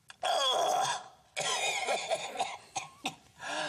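A man coughing, spluttering and gasping loudly after a swig of strong drink, in two long outbursts, the first about half a second in and the second from about a second and a half.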